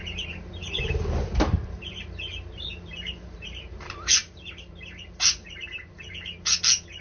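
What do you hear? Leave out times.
Budgerigars chattering in a continuous run of short chirps while mating.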